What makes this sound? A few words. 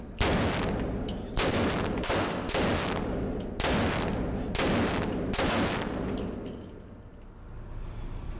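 pistol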